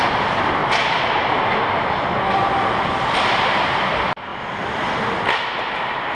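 Ice hockey rink game sound picked up by a camera on the goal: a steady loud rushing noise with a few sharp clacks from sticks and puck. The sound drops out for a moment about halfway through.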